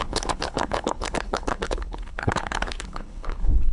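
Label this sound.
food packaging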